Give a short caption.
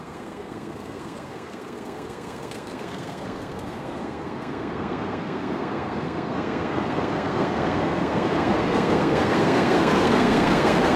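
An elevated 7 subway train passing on the steel el structure, heard from the street directly beneath.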